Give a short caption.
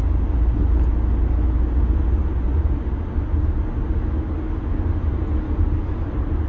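Steady road and tyre noise of a car cruising at highway speed, heard inside the cabin as a constant low rumble with a hiss above it.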